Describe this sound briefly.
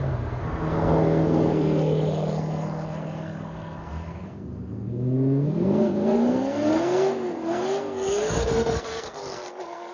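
2003 Chevrolet Corvette C5 Z06's cammed LS6 V8, breathing through long-tube headers with the cats and mufflers deleted, running loud.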